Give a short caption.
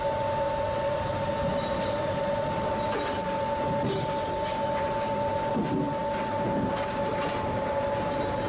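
Fishing trawler machinery running with a dense, even mechanical noise.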